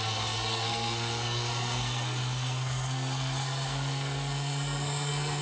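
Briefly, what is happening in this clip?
Ford Mustang's engine making a dyno pull on a chassis dynamometer.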